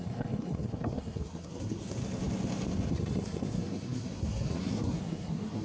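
Steady rumble of passing road traffic, with wind buffeting the microphone.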